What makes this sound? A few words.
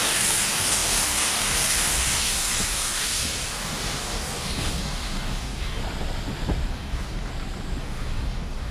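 waterfall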